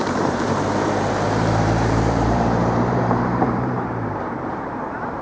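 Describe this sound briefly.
A car drives past.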